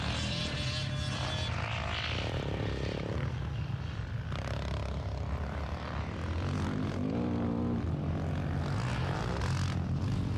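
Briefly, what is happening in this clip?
Yamaha Raptor 700 ATV's single-cylinder four-stroke engine running under way, a steady low drone.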